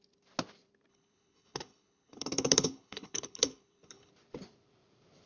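Sharp metallic clicks and clinks of a part and hand tools being handled at a metal lathe's chuck: single clicks about a second and one and a half seconds in, then a quick rattling run in the middle and one more click later. A faint steady hum sits underneath.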